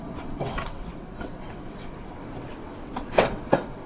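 Metal spoon clinking against a stainless steel pot and bowl as cooked seafood is scooped out of boiling water: scattered light clicks, with two sharper clinks near the end.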